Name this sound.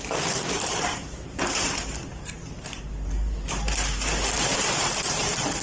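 plastic bag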